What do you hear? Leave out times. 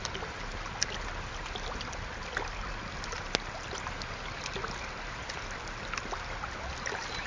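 River water flowing steadily, with faint bird chirps and a few scattered small clicks.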